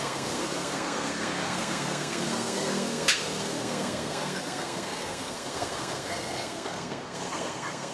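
Indistinct voices over a steady noisy background, with one sharp click about three seconds in.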